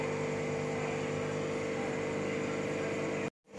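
Steady electrical hum made of several constant tones, cutting out completely for a split second near the end.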